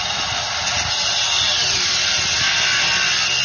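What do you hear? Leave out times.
An electric power tool cuts through the Land Rover Discovery's roof, running steadily with a high whine.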